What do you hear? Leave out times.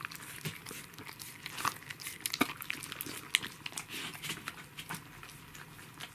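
Pembroke Welsh corgi chewing and smacking on raw fish (sashimi) taken from a hand.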